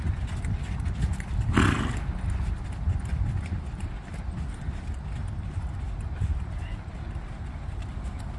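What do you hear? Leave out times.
Ex-racehorse trotting under a rider on a sand arena: a steady run of muffled hoofbeats, broken by five short breathy snorts, the last two the loudest.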